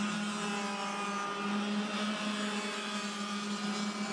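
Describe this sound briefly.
Several Yamaha cadet-class racing karts with small two-stroke engines running on the track together. Their overlapping engine notes rise and fall in pitch at a steady overall loudness.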